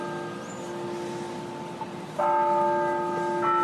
Muhlenberg College outside CA, West Chew Street, Allentown, PA, USA - Bell tower at 2 pm
recording of the 2 pm bells taken from across the street right outside the center for the arts on a cold and rainy day